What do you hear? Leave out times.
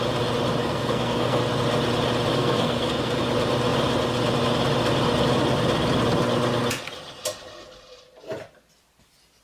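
Milling machine running with a freshly sharpened half-inch end mill taking about a 20-thou cut across a metal block: a steady machining noise with a constant hum.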